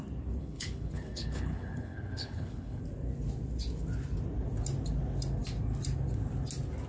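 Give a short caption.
Scattered sharp snips and clicks as bok choy stalks are cut and handled, over a low steady rumble.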